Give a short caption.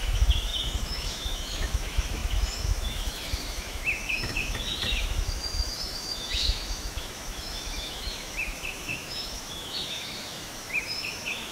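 Several small birds calling, with many short high chirps and quick whistled slurs overlapping throughout.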